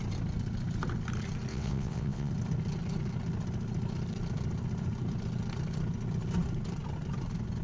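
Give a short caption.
Mercury tiller outboard motor idling steadily, a low even hum with no change in speed.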